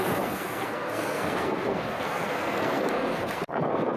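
A steady, even rushing noise with no distinct events. It cuts off abruptly near the end.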